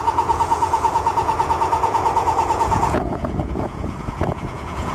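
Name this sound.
paint sprayer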